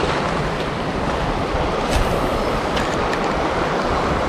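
Shallow river running over a bed of stones: a steady rush of water.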